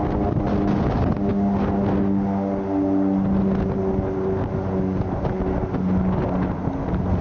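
Two IA-58 Pucará twin-turboprop attack aircraft flying in formation, lifting off and climbing away low: a steady engine and propeller drone with several held tones that shift slightly in pitch.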